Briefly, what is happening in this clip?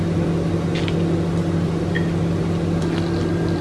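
A few soft, scattered rustles of a plastic oven bag and light handling sounds as sliced garlic is placed by hand onto raw chicken pieces, over a steady low hum.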